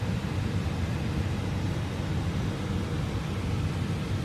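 Steady low rumble of a vehicle driving, heard from inside it, with no distinct events.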